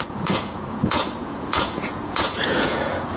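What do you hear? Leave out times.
Hand hammer driving an earth rod into the ground, metal on metal.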